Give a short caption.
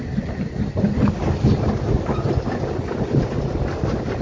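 Saxon VI K narrow-gauge steam locomotive pulling away with steam blowing from its cylinders.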